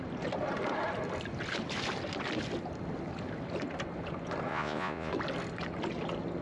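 Small waves slapping irregularly against the hull of a small aluminium boat, with wind on the microphone.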